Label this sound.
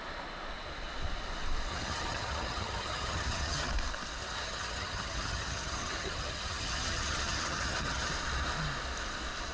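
river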